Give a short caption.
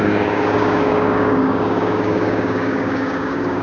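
An engine runs steadily over a broad rushing noise.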